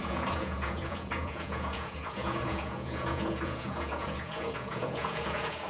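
Starchy cooking water being poured out of a covered steel pot of boiled rice into a steel bowl: a steady splashing stream as the cooked rice is drained.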